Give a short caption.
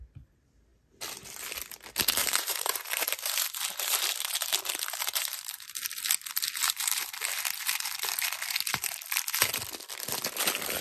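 A few light knocks.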